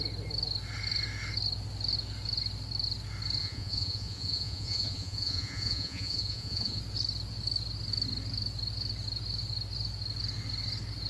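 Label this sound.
cricket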